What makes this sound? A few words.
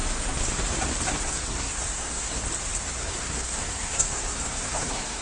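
rain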